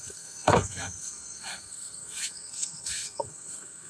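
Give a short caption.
Cut bamboo poles knocking and clacking against each other as they are laid side by side on a bamboo frame: a string of sharp knocks.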